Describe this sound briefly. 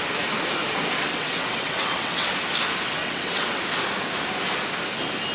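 Steady construction-site din.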